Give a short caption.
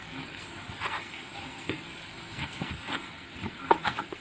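Chef's knife cutting through a block of tempeh onto a wooden cutting board: a series of irregularly spaced knocks as the blade strikes the board.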